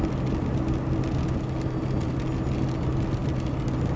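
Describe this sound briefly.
Car driving, heard from inside the cabin.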